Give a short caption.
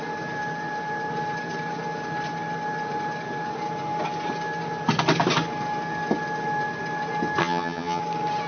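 Treadmill running with its belt moving slowly: a steady motor hum with a thin high whine.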